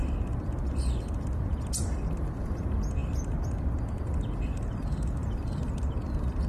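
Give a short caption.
Starling singing: a long, varied run of short clicks, rattles and brief whistled notes.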